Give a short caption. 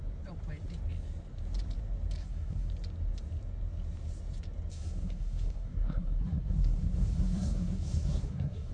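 Car cabin rumble from the engine and tyres while driving slowly along a street, heard from inside the car.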